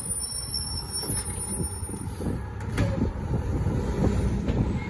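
McNeilus front-loader garbage truck's diesel engine running with a low, pulsing rumble as its hydraulic arm lifts a wheeled cart up over the cab, with a single sharp knock about three seconds in.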